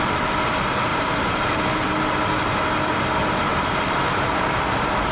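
Boeing 747-400F freighter's four jet engines running at low taxi power: a steady rushing noise with an even, high whine.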